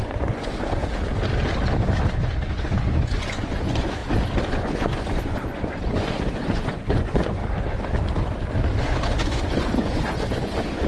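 Onboard sound of an enduro motorcycle riding over rough ground: steady engine and wind noise with frequent knocks and rattles.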